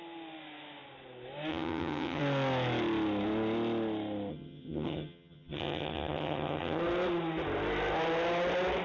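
A rally car's engine at full throttle as the car approaches and passes at speed. The revs rise and fall through gear changes, and there is a short lift off the throttle about five seconds in before it pulls hard again.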